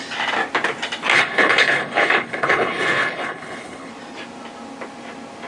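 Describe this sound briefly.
An audio adapter cable and its plugs being handled on a desk. A few light clicks.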